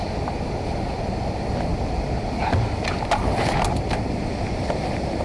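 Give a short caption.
Steady wind buffeting on the body-worn camera's microphone, a loud low rumble.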